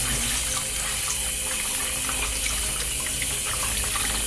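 Tap water running steadily into a plastic basin of water and over a fish being rinsed by hand, with small splashes as the hands work the fish.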